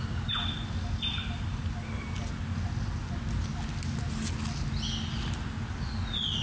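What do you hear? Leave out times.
Birds calling with short chirps that slide downward in pitch, scattered irregularly, over a steady low background rumble and a faint steady hum.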